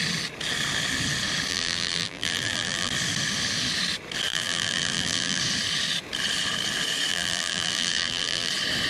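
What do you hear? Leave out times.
A gouge cutting into spinning ash on a wood lathe, hollowing out a bowl: a continuous scraping hiss of shavings peeling off the wood.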